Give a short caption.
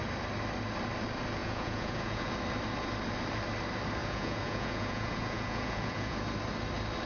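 Helicopter engine and rotor heard from inside the cabin.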